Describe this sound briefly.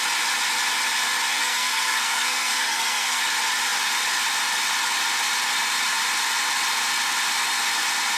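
Harrison M300 geared-head lathe running with the chuck spinning.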